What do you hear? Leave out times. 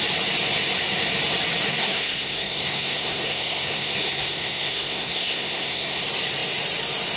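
Log band sawmill running and ripping a wet teak log lengthwise into boards: a loud, steady, rattling whine of the band blade and machinery.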